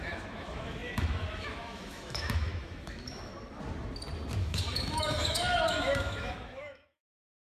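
Basketball game sound in a gym: a ball dribbled on the hardwood floor three times at an even pace, sneakers squeaking, and players' and crowd voices growing louder near the end. The sound then cuts off abruptly.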